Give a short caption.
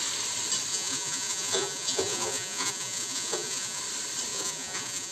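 Chicken cubes sizzling as they fry in hot oil in an aluminium pressure cooker. A metal spatula scrapes and knocks against the pot in short sharp clicks as the pieces are stirred.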